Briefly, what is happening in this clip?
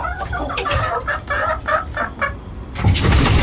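Chickens settling on the roost for the night, giving repeated short clucks and murmuring calls.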